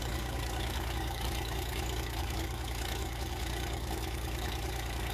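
Claas combine harvester's diesel engine running steadily just after starting, a deep, even drone.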